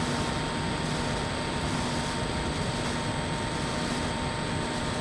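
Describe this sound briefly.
Steady wind rush and the hum of an RC foam plane's electric pusher motor and propeller, picked up by a camera on board in flight.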